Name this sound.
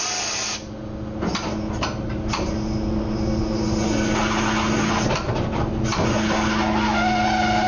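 hydraulic hauler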